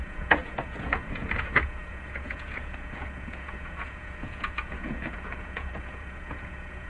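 Plastic dash trim clicking and knocking as a trim piece is pushed into place beside the steering column: a few sharp clicks in the first two seconds, a few fainter ticks around the middle, over a low steady hum.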